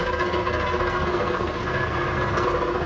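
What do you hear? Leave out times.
Diesel engine of a Dynapac single-drum soil compactor running steadily as the roller drives across a gravel bed, compacting it.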